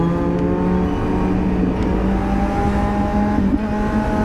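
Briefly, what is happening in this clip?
An engine pulling under steady acceleration, its pitch rising slowly and evenly, over heavy wind and road rumble.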